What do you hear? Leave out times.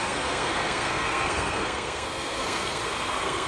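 Jet airliner engines running, a steady loud noise spread across low and high pitches.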